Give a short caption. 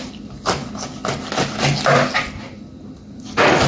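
Kitchen knife cutting down through a pineapple's rind onto a plastic cutting board.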